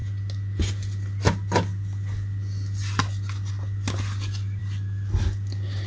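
Topps baseball trading cards being flipped through by hand: a handful of faint, short taps and slides of card stock against the stack, scattered across the stretch, over a steady low hum.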